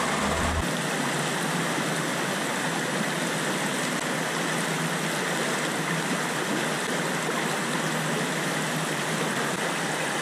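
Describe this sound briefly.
Steady rush of a creek's flowing water.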